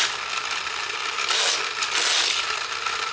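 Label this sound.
toy train set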